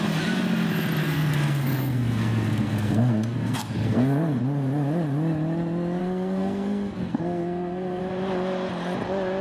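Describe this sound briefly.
Lada VFTS rally car's four-cylinder engine revving hard, its pitch climbing and dropping with each gear change and lift as the car slides past. There are two sudden cuts to a new pass.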